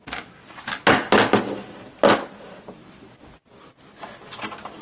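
A hard plastic mini pool tabletop is turned over and set down on a wooden table: a handful of sharp knocks and clatters in the first two and a half seconds, then faint handling clicks.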